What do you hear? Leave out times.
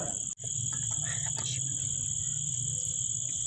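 Crickets chirping steadily in a continuous high trill.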